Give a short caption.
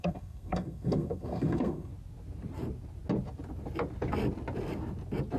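A fish rod with a wiring connector taped to it being worked down inside a 2017 Ford F-150's hollow aluminum tailgate.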